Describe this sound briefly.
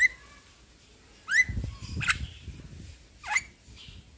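Male Javan myna singing in long rolling runs of rapid repeated harsh notes, mixed with squawky whistled calls, broken by short pauses.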